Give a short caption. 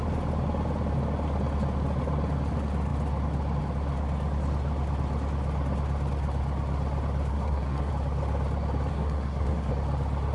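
Cessna 150H's four-cylinder Continental O-200 engine and propeller running with a steady low drone as the plane taxis, heard from inside the small cabin.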